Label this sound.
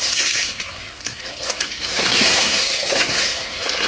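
elephant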